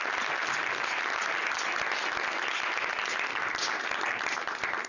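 Audience applauding: a dense clatter of many hands clapping that dies away near the end.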